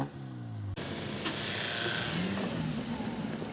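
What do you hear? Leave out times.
Small Suzuki 4x4's engine revving up and down as it crawls over rocks.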